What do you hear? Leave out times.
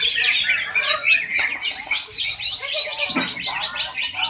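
Many caged green leafbirds (cucak ijo) singing at once: a dense, unbroken mass of rapid, overlapping chirps and trills.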